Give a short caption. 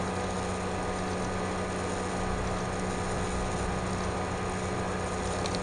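Steady low electrical hum over an even hiss, the background noise of the recording setup, with a few faint clicks.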